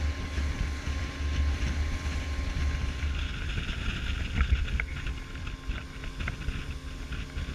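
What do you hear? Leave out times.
Evinrude outboard motor running steadily as the boat travels at speed, with the wake rushing behind.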